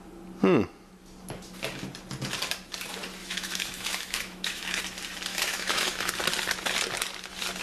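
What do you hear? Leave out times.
Newspaper crinkling and rustling as small rifle parts are unwrapped from it by hand, dense and irregular.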